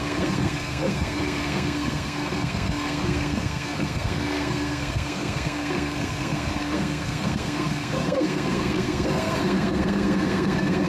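Flashforge Dreamer 3D printer running slowly on its final layer: a steady fan hiss under humming stepper-motor tones, with a couple of clicks about eight seconds in and the motor tones growing louder near the end.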